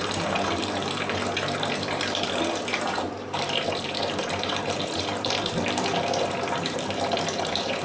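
Corn-mash liquid running in a steady thin stream from the ball valve of a cooler mash tun and splashing into the liquid already in a plastic fermentation bucket, as the mash is drained over.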